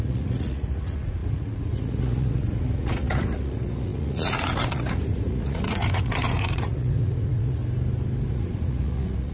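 Plastic toy train track and its plastic packaging tray being handled, with a few short clattering rattles about halfway through. A steady low hum of road traffic runs underneath.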